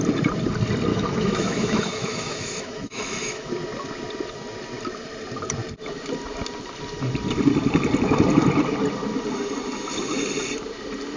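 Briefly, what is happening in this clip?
A scuba diver breathing through a regulator underwater: the hiss of each inhalation through the regulator alternates with the bubbling rumble of exhaled air.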